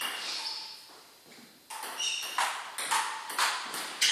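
Table tennis ball hit back and forth with paddles and bouncing on the table: sharp, ringing clicks. There is one hit, a lull of about a second and a half, then a rally of clicks at roughly two a second.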